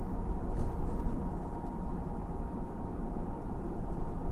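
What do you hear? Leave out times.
Ride noise inside a moving car.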